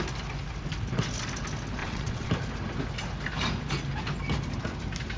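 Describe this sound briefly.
Freight wagons and their couplings clanking and creaking in a shunting yard: irregular metal knocks and clicks over a low rumble.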